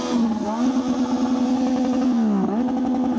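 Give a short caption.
Motorcycle with an open exhaust pipe revved hard and held on the rev limiter, its pitch pinned flat and stuttering at the cut. It drops briefly a few times and snaps straight back up to the limiter.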